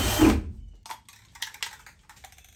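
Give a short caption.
Yellow DeWalt cordless drill running at a steady speed as it bores a hole through a steel sheet-metal panel.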